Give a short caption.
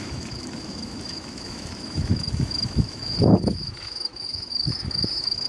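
Crickets chirping steadily in roadside meadows, a high pulsing tone that never stops, over irregular low rumble and thumps of wind and road vibration on the moving bike's microphone.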